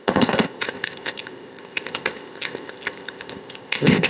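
Computer keyboard keystrokes while code is copied and pasted into a text editor: a quick cluster of key presses about half a second in, then scattered single clicks.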